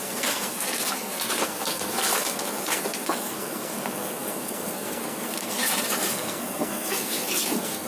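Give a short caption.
Thick sauce of oyster sauce and sweet soy sauce sizzling and bubbling in a wok, with irregular crackles and pops.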